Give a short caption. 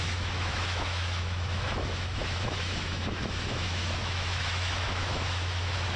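Outboard motor of a small open fishing boat running under way at a steady speed, a constant low drone under the rush of water along the hull and wake, with wind buffeting the microphone.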